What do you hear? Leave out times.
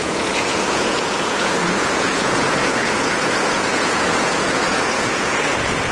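Heavy rain pouring down onto stone pavers, gravel and garden plants.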